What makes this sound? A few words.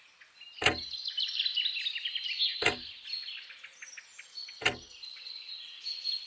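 birds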